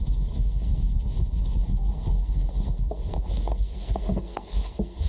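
Wind rumbling on the action camera's microphone as a full-suspension mountain bike rolls down a dirt trail covered in dry leaves. In the second half, a run of sharp rattles and knocks from the bike over the rough ground.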